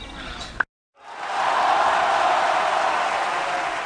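Outdoor pitch ambience with a couple of sharp knocks, cut off suddenly under a second in. After a brief silence, a loud, steady rush of noise swells in over about half a second and holds, like applause or a crowd's roar laid over the end card.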